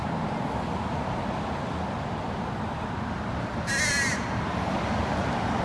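An American crow caws once, a single short call about three and a half seconds in, over steady outdoor background noise.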